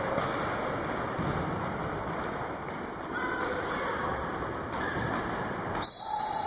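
Echoing sports-hall din of a children's indoor football game: a steady mix of children's shouts and voices, with ball kicks and thuds on the wooden floor.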